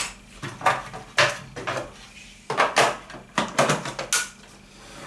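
Hard plastic knocks and clicks, a string of them, as a sewing machine's snap-on free-arm accessory box and a small bag of accessories are handled and the box is pushed onto the machine's arm.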